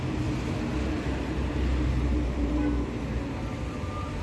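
Street traffic on a rain-wet road: vehicle engines running and tyres on wet asphalt, with a low engine rumble that is strongest between about one and three seconds in as a vehicle passes.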